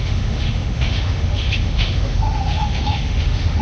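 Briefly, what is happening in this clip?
Birds chirping: many short, high chirps throughout, with a few brief, steady mid-pitched call notes at intervals, over a low background rumble.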